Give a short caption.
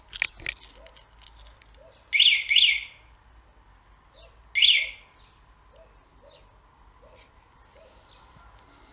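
Motorcycle alarm siren giving short, sharp chirps.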